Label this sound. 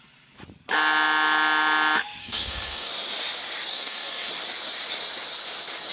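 air compressor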